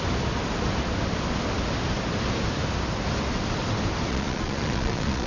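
A strong waterfall pouring: a steady, even rush of falling water with no breaks.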